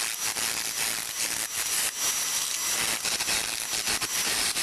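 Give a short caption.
Gouge cutting a spinning red mallee burl on a wood lathe.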